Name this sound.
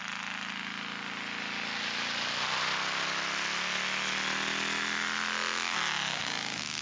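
motorcycle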